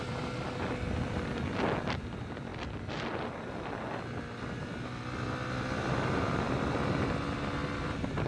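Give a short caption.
Yamaha 150cc single-cylinder motorcycle engine running at a steady cruise, its pitch rising and falling a little with the throttle. Heavy wind noise on the microphone runs under it, and a few brief sharp noises cut in.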